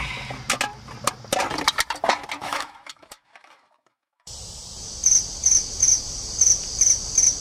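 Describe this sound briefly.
Insects droning in a steady, high-pitched outdoor chorus.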